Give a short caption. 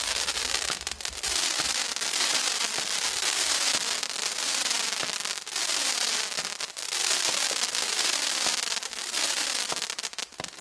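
Benwell Fireworks 'Martian Invaders' 19-shot barrage cake firing.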